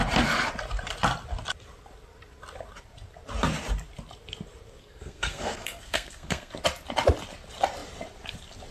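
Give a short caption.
A large dog eating from a slow-feeder bowl: irregular bouts of chewing, crunching and licking, with sharp clicks and knocks as the bowl shifts on the wooden floor. Quieter stretches come between the bouts.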